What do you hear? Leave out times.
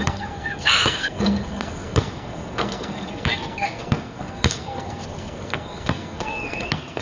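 Basketballs bouncing on a concrete court, an irregular series of sharp thuds.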